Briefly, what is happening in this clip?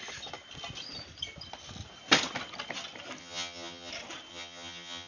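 Bullock-driven iron gear turning under a wooden beam as the bull walks its circle.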